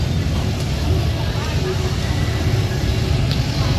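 Outdoor street ambience: a steady rumble of road traffic with no single event standing out.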